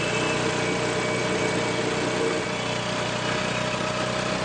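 Motor scooter engine running steadily amid road traffic.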